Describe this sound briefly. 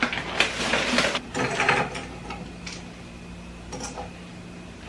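Small objects being taken off a wooden cabinet shelf and set down: scattered clicks and light knocks with bouts of rustling, over a faint steady hum.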